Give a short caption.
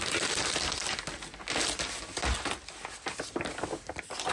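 Clear plastic packaging bag crinkling and rustling as it is handled and opened.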